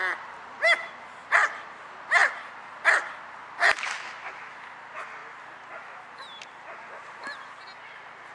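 German Shepherd barking hard at a decoy in bite-work training, five sharp barks about three-quarters of a second apart, after a brief high, wavering whine at the start.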